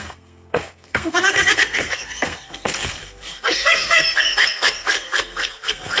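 Two sharp axe chops into a fallen branch in the first second. Then several seconds of rapid, high-pitched, laughter-like chattering, louder than the chops.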